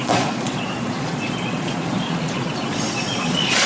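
Jumper splashing into a backyard swimming pool near the end, the water rushing up loudly. A single sharp knock comes shortly after the start, over a faint outdoor background.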